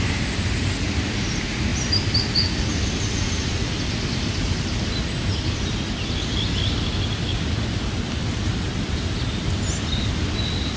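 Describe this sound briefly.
Steady rain with a low rumble beneath it, and forest birds chirping briefly a handful of times.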